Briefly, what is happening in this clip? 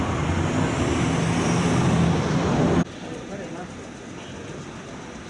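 City street ambience: road traffic with people talking nearby.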